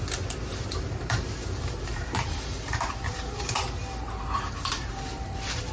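Kitchen shears cutting into a raw whole chicken: a handful of sharp clicks at irregular intervals, roughly a second apart, as the blades close.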